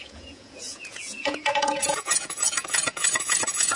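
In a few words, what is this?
knife chopping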